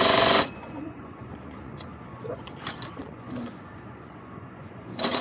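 Sewing machine stitching a seam, running steadily for about a second and then stopping; a few faint clicks follow as the fabric is handled, and the machine starts stitching again near the end.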